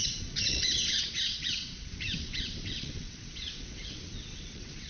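Birds calling: a quick series of short, arching high calls, thickest and loudest in the first two seconds, then fewer and fainter. A steady low rumble runs underneath.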